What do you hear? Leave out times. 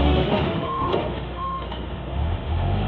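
Backhoe's engine running loud and low, while its reversing alarm beeps in two spells.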